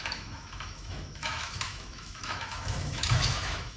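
Steel chains of a manual chain hoist rattling and clinking as it is handled and hung from a roof beam, in uneven bursts that are loudest about three seconds in.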